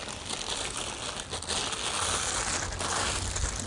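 Clear plastic packaging bag crinkling continuously as hands handle the wrapped gas regulator and hose, loudest a little past the middle.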